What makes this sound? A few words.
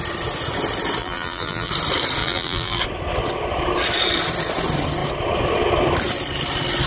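wood lathe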